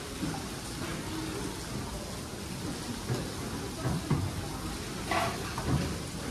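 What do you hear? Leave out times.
Steady hiss of rain throughout, with irregular dull knocks from a butcher's cleaver on a wooden chopping block, and faint voices.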